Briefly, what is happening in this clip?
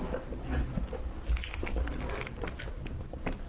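Close-miked mouth sounds of someone chewing cream-covered sponge cake: wet smacks and quick irregular clicks. Soft squishing comes from cream and sponge as a chunk of the cake is pulled off.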